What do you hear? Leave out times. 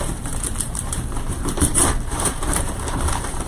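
Rustling and many small ticks of artificial sunflowers and grapevine being handled and pressed into a wreath.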